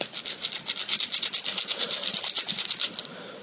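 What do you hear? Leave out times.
Roll of Smarties candy tablets being crushed to powder inside its cellophane wrapper.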